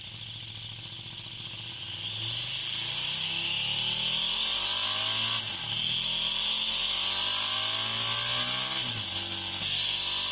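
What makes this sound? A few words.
motorcycle exhaust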